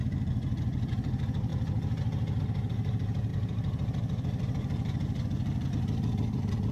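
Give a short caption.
The swapped-in LS7 7.0-litre V8 of a 1967 Chevrolet Corvette idling steadily, with a deep, even, rapid exhaust pulse.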